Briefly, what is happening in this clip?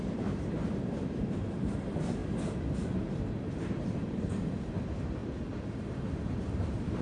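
Freight train cars rolling past close by.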